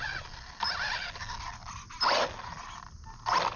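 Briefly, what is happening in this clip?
Brushless motor of a 1/16-scale HBX 16889A Pro 4x4 RC truck whining up and down in pitch as the throttle is worked in short bursts, with the tyres scraping and crackling over the forest floor.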